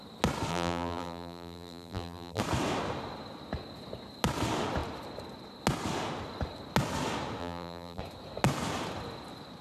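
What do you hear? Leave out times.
Aerial firework shells bursting.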